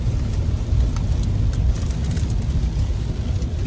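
Steady low rumble of a car driving on a rain-soaked road, heard from inside the cabin, with a few faint ticks.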